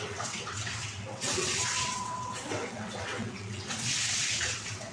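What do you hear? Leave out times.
Water splashing at a concrete wash tub as a stainless steel bowl is rinsed and emptied.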